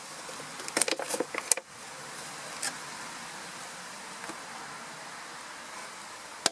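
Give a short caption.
Scissors snipping through a thin plastic 2-litre bottle: scattered sharp snips and crackles of the plastic.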